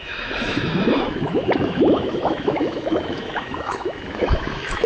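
Shallow muddy water sloshing and gurgling in quick little splashes as floating weeds are pushed aside by hand.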